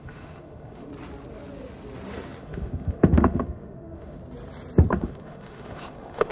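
Handling noise from unboxing a metal laptop stand: packaging rustling, with a few sharp knocks and clacks as the stand is set down and adjusted on the desk, in three clusters about a second and a half apart.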